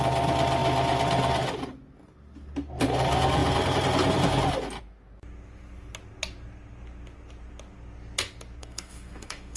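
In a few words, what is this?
sewing machine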